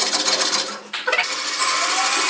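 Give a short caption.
A wooden handrail block being cut with a hand frame saw: a continuous rasping of the blade drawn back and forth through the wood, broken off abruptly a few times.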